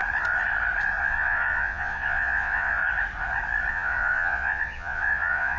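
A dense chorus of frogs calling steadily, with a brief lull about five seconds in.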